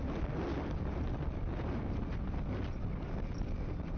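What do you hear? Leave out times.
Loud, steady wind buffeting on the microphone of a motorcycle riding at speed, over the sound of the bike running on the road.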